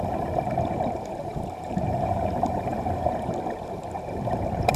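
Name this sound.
diver bubbles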